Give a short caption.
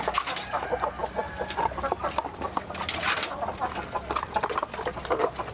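A group of Bangkok gamecocks and hens clucking as they feed eagerly, with many short clicks and rustles through it.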